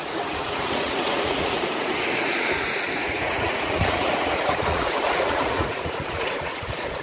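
Small waves washing over rocks at the edge of a shallow reef flat, a steady rushing, with wind buffeting the microphone in low gusts. The wash drops away suddenly near the end.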